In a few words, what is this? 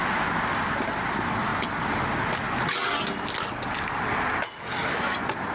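coin hopper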